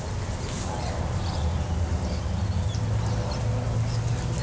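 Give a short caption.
A dog whimpering and whining, with faint high whine tones over a steady low rumble on the microphone.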